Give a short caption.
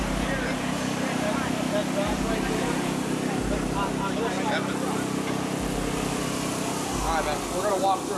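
Background chatter of people over a steady low mechanical hum, like a running engine or generator.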